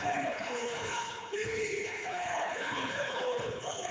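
A basketball being dribbled on a hardwood gym floor during a game, with players and spectators shouting throughout.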